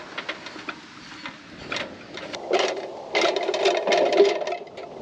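A small propane cylinder is fitted to a two-burner camp stove with light metallic clicks, then a skillet and a saucepan clatter and scrape onto the stove's metal grates, the densest rattling about three to five seconds in.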